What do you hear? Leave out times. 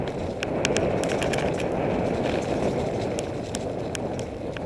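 Mountain bike riding fast downhill on a dirt singletrack, heard from a camera on the bike or rider: a steady rumble of tyres over the trail, with frequent sharp clicks and rattles from the bike.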